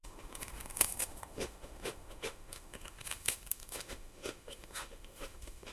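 Close-up crunching and chewing of a cracker with toppings, a continuous run of sharp crunches, heard close through a lavalier mic. It begins with a brief moment of dead silence, then the crunching starts.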